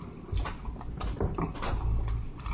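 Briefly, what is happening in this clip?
A person chewing and biting into a toasted tuna melt sandwich: soft, scattered wet mouth clicks.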